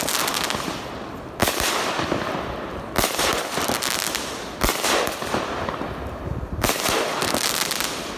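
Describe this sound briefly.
A 500-gram consumer fireworks cake firing its shots in sequence.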